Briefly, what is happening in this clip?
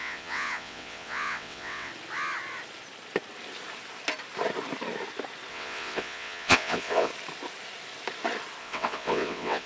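Pork pieces, potato and shallots in oil sizzling in a large steel pot over a wood fire.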